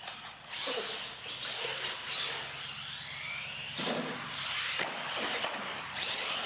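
Radio-controlled monster truck's electric motor and gears whining, rising and falling in pitch with the throttle, with a few sharp knocks from the truck hitting the floor or ramps, about half a second in and again around three and a half and four and a half seconds in.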